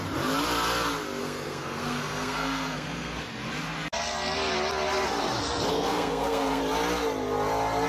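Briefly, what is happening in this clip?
A dirt super late model's V8 idling steadily at close range.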